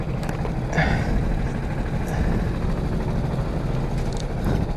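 Go-kart engine running steadily at low revs from the driver's seat, with a few light clicks and knocks over it.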